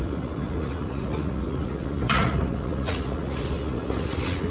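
A wooden cutting board and knife being handled at a kitchen counter: a single light knock a little over two seconds in and a fainter one about a second later, over quiet room tone.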